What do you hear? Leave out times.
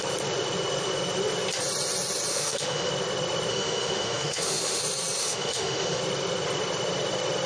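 CO2 fractional laser unit running with a steady machine hum.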